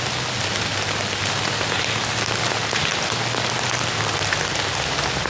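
Rain falling on leaves and leaf litter: a steady hiss dotted with scattered sharp drop ticks.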